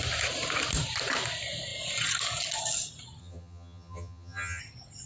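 Tape measure being hooked and drawn along an aluminum jalousie window frame: rustling handling noise with a few sharp clicks, the loudest about a second in, dying away about three seconds in.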